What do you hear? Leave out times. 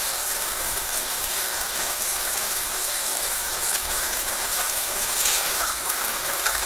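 Taro-stem curry simmering and sizzling in a wok: a steady hiss, with a few faint clicks.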